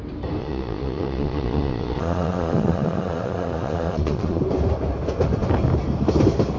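Goa Express passenger train running along the line, heard from on board: a steady rumble and rattle of the coaches, with clusters of sharp wheel clicks over the rails in the second half.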